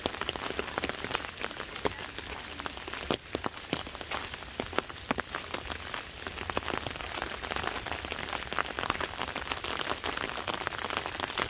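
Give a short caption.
Steady rain falling on an umbrella held overhead: a dense, even stream of small drop hits over the hiss of rain.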